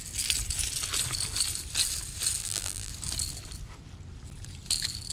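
Light, irregular clicks and rustles of a spinning reel being wound and of footsteps on a grassy, rocky bank while a hooked fish is brought in, over a steady low rumble.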